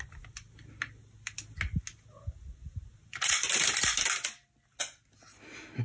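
Clicks and clacks of a 1972 Falcon Luger toy gun's plastic-and-metal trigger and toggle mechanism being worked by hand, with a short sharp clatter about three and a half seconds in and a few more clicks near the end.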